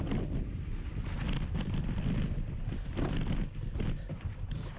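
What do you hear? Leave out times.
Wind buffeting the microphone over the rumble of a mountain bike descending a rough dirt singletrack, with many short clatters and knocks as the bike runs over stones and bumps.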